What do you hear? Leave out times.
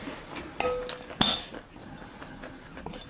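Close-up eating sounds: chewing and crunching a mouthful of chatpatey, a spiced puffed-rice snack, while a metal spoon scrapes and clinks in a glass bowl.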